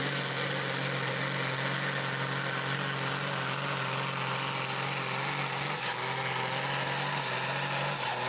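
Diesel engine of a supersport-class pulling tractor running at full throttle under heavy load as it drags the pulling sled, holding a steady pitch.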